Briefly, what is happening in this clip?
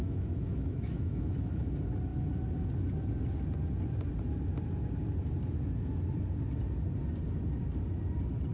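Boeing 787-10 jet engines at takeoff thrust, heard from inside the cabin during the takeoff roll: a loud steady roar with a thin whine climbing slowly in pitch as the airliner gathers speed down the runway.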